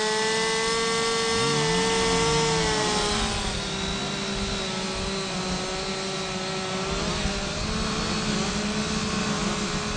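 Several two-stroke chainsaws running at high revs at once, their pitches wavering as they cut. The loudest one eases back about three seconds in.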